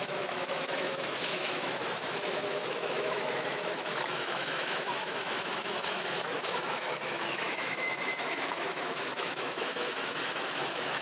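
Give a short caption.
Chorus of insects in the forest canopy.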